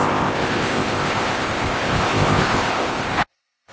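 Heavy tropical-storm rain falling steadily, a dense even hiss. The sound drops out completely for a moment near the end.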